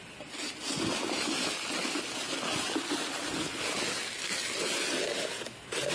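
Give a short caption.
Packaging being handled: crinkling and rustling in bouts.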